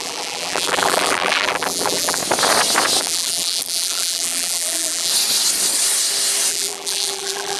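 Overgrown brush being cut back and pulled aside: an irregular run of loud rustling, scraping and snapping from leaves and branches, starting about half a second in and easing off near the end.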